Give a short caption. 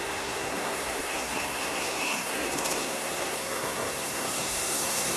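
Small mountain waterfall and stream rushing steadily. A bird sings a short trilled phrase several times over it.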